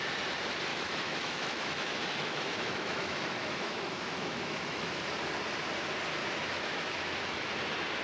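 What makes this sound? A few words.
ocean surf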